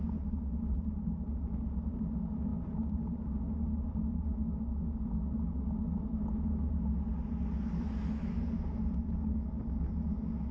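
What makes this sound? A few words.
wind noise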